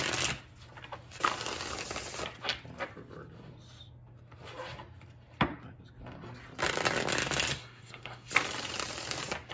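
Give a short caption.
A new Witch's Tarot deck being shuffled by hand.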